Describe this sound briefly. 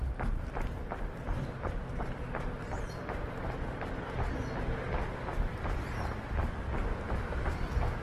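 Footsteps of a person walking at a steady pace on brick pavement, over street ambience.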